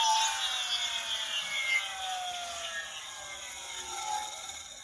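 Large DC motor, bigger than a car starter motor, whining at full speed off the revived car battery. About a third of a second in there is a click as the power is cut, and then the whine slides steadily down in pitch and fades as the motor winds down.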